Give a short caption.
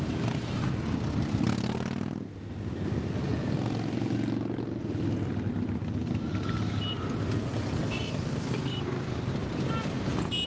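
A procession of motorcycles riding past, their engines running and revving unevenly.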